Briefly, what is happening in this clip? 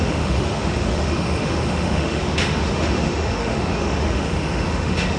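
Jet engines of a narrow-body twin-jet airliner taxiing at low power, heard as a steady low rumble with a faint high whine.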